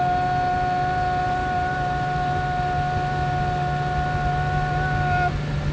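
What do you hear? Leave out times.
A small boat's motor runs with a steady hum, heard from aboard the moving boat.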